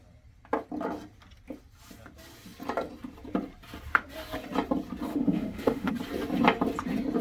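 Clatter of dishes and utensils being handled: short knocks and clinks, sparse at first and coming thick and fast from about two and a half seconds in.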